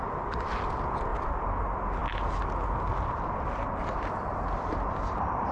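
Light footsteps on a dirt woodland path, with a few faint clicks over a steady outdoor background hiss.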